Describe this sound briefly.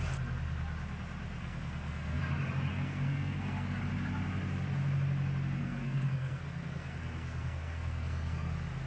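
Sightseeing boat's motor running with a steady low drone that swells and eases a little, over a faint hiss of moving river water.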